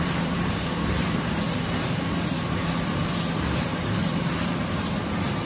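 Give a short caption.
Interfold dispenser napkin machine running at speed: a steady mechanical hum and hiss, with a quick, even pulse repeating in the hiss.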